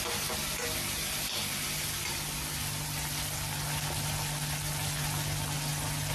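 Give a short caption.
Garlic, green chilli and tomato sizzling in hot oil in a pan for a tempering.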